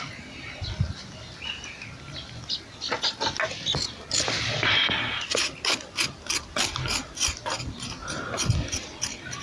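Sharp clicks and light knocks as an animal head is handled on a wire grill over a charcoal stove, coming fast, about three or four a second, in the middle stretch, with a short hiss just before them.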